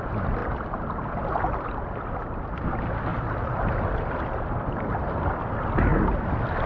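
Sea water sloshing and churning around several men wading waist-deep through shallow surf, with one louder surge about five and a half seconds in.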